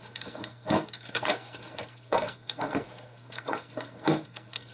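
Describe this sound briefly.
AR-15 polymer handguard half being worked into place against the delta ring: irregular plastic-on-metal clicks, knocks and scrapes, with a few sharper snaps.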